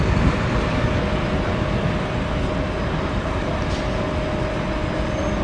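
Alstom Citadis X05 tram rolling slowly past at close range, a steady electric hum over the low rumble of its wheels on the rails.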